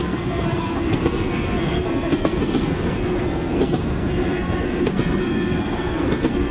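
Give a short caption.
Freight train of empty intermodal flatcars and well cars rolling past close by: a steady loud rumble with wheels clacking over the rail joints.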